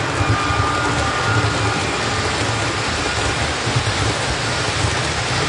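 H0-scale model passenger train rolling through the layout: a steady rumble of wheels on the track and the locomotive's running gear.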